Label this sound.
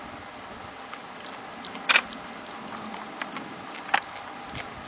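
camera shutter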